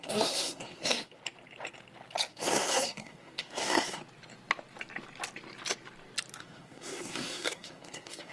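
A person slurping up mouthfuls of chewy cold spicy noodles (jjolmyeon) in about four long hissing slurps, with short wet chewing clicks in between.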